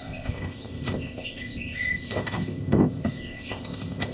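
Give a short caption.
Irregular metallic clicks and scrapes of a socket and hand tool working a car's stubborn front-wheel axle nut loose at the hub, with short high chirps and a steady low hum behind.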